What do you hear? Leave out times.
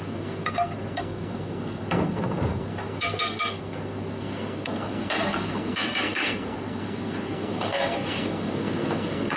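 A metal frying pan and utensils clattering and clinking against a plate and a stainless steel counter.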